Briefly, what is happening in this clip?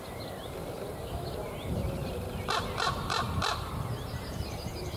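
Common raven calling in three short, quick runs of three to five calls each.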